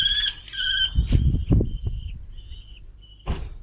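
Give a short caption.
Common kestrel chicks calling shrilly in a wooden nest box.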